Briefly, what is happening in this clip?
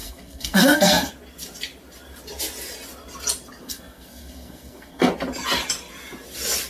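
Chopsticks and spoons clinking and scraping against bowls and a noodle pot.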